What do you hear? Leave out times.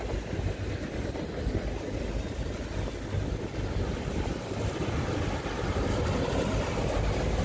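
Norfolk Southern freight train's autorack cars rolling past.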